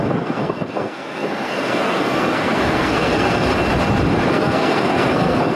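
Boeing 777-300ER's GE90-115B jet engines running during the landing roll-out: a broad rushing noise with a steady high whine, growing louder about one and a half seconds in.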